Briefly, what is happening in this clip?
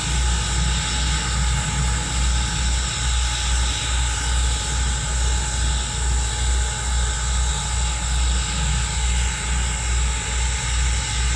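Steam locomotive standing at idle: a steady hiss with a fast, even low throbbing underneath and a few fixed high tones, unchanging throughout.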